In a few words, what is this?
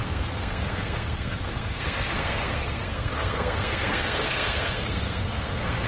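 waves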